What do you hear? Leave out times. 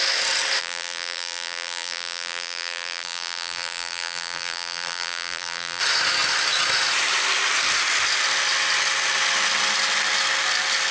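Bosch angle grinder running steadily with a grinding disc against a rusty cast iron gutter, grinding off rust: a harsh, continuous grinding noise over the steady whine of the motor.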